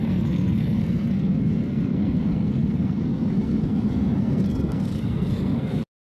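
Go-kart engines running as a pack of karts races around a dirt oval; the sound cuts off abruptly about five and a half seconds in.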